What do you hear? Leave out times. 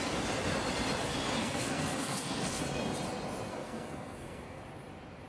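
Freight train of autorack cars rolling past close by, a steady noise of steel wheels on the rails.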